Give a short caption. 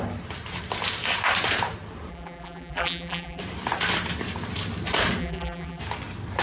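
Cardboard packaging being pulled and torn off a newly unboxed bicycle, in irregular bursts of crinkling and rustling with quiet gaps between.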